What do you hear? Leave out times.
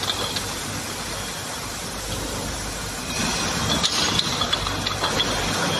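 Automatic bottle washing and brushing machine running.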